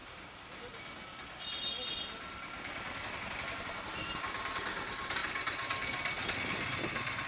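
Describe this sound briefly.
Street traffic: several short vehicle horn toots.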